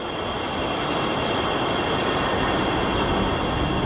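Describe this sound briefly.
Outdoor ambience fading in, with small birds chirping in quick runs of high notes several times over a steady background hiss.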